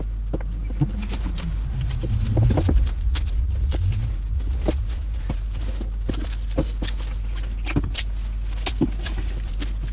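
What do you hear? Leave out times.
Irregular light clicks and knocks of pliers and the plastic headlight housing being handled on a table.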